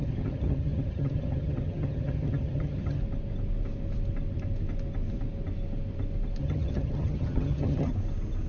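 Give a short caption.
Wheel loader's diesel engine running as the machine drives, heard from inside the cab: a heavy low rumble with a steady whine and frequent small rattles.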